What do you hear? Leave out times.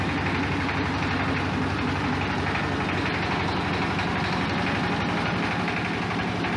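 Small stationary diesel engine running steadily, belt-driving a cassava chopping machine.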